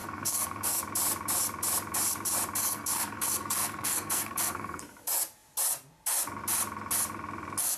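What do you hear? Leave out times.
Airbrush spraying paint.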